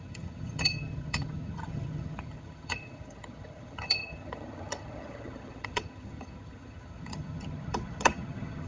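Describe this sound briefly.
Small hand wrench working a bolt out of a Model T transmission drum: scattered sharp metallic clicks and clinks, a few of them ringing, with the low rustle of hands on the part.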